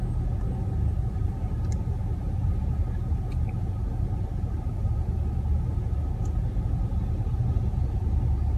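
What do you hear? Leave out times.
Low, steady diesel engine rumble from a McNeilus rear-loader garbage truck on a Mack chassis as it works and drives along the street, heard through the windshield of a car.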